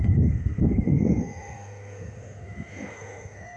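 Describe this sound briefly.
A man working a hand wrench on the lug nuts of a skid steer's flat tire.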